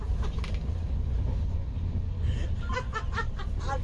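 Steady low rumble of a moving passenger train heard from inside its first-class AC coach, with a woman laughing briefly near the end.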